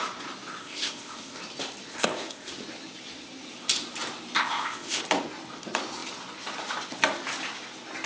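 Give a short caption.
Ragdoll kittens scrambling at a dangling toy: scattered taps, knocks and scratches of paws and claws against wooden doors and a hardwood floor.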